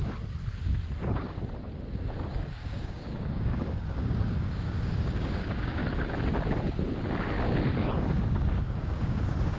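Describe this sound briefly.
Wind buffeting a GoPro camera's microphone at speed down a groomed ski slope, loud and continuous.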